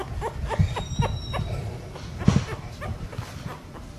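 A four-week-old French bulldog puppy at a spoon of puppy mush, giving a thin high whimper about half a second in. Short soft clicks and wet smacks come from the puppy and the spoon at the food.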